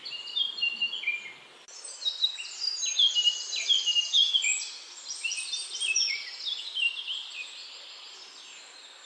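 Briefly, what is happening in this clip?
A bird singing in quick, varied chirping phrases.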